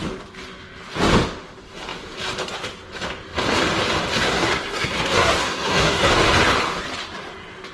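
Nylon carry bag being pulled up and off a folded metal camping cot, the fabric rustling and scraping over the frame for about three seconds. A thump comes about a second in.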